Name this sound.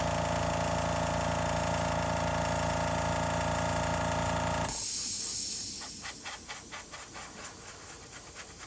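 air compressor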